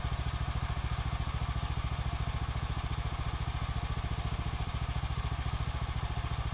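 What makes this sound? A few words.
sawmill engine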